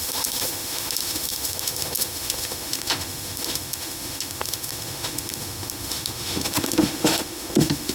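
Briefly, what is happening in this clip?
Thin wooden kindling sticks being handled and leaned into a tepee on the coals of a metal barbecue grill: scattered light scrapes and knocks of wood on wood and on the grill.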